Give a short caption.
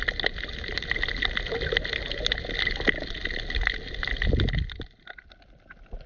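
Muffled water noise picked up by a camera held underwater while snorkeling: water swirling and gurgling against the housing.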